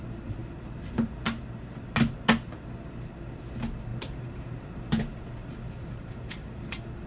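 Rigid clear plastic trading-card holders clicking and tapping against each other and the table as they are gathered and stacked, about ten irregular sharp clicks, the loudest pair near the middle.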